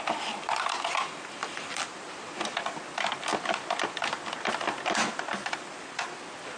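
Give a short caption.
Hard plastic clicks and rattles from a Kamen Rider Blade toy transformation belt buckle being gripped, turned and worked by hand.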